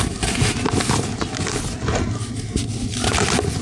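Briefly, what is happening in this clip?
Hands crushing and crumbling dry, dusty grey lumps: irregular gritty crunches and crackles, with fine powder sifting between the fingers.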